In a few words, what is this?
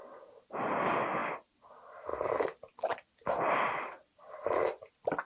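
slurping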